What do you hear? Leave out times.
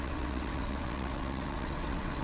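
Mercedes-Benz Actros tipper truck's diesel engine running steadily, driving the hydraulics as the dump body tips up to unload soil.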